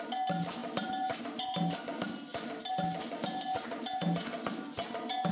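Group percussion playing the Afro-Cuban iyesá rhythm: a cowbell struck in a steady, repeating pattern over congas and other hand drums, the drum tones recurring about every half second.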